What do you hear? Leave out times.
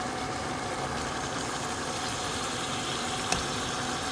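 Chopped onions, tomatoes, peppers and green chillies frying in a non-stick pan: a steady sizzle, with a few clicks of a spatula against the pan as they are stirred.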